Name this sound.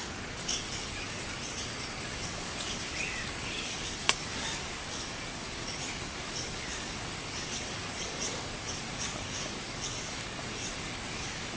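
bird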